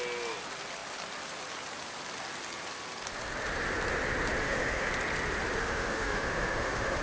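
Steady rushing, rain-like noise that gets louder and fuller about three and a half seconds in. A short pitched call sounds near the start.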